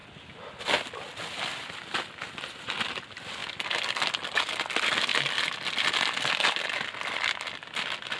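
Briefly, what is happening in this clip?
Plastic instant-noodle packets crinkling as they are handled and opened over a boiling pot.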